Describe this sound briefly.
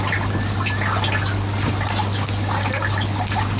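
Light splashing and dripping of water in a plastic tub as a hand moves through it.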